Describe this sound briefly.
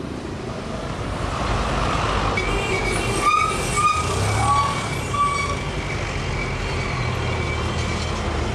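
Street traffic running steadily, with vehicle horns.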